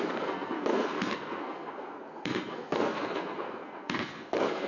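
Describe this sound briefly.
Super Power 8609 multi-shot fireworks cake firing a continuous barrage.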